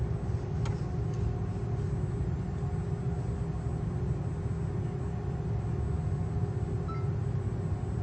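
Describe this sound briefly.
Airliner engines heard from inside the cabin during taxi.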